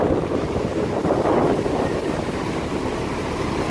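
Wind rushing over the microphone of a moving vehicle, mixed with road and traffic noise from the motorcycles and truck around it.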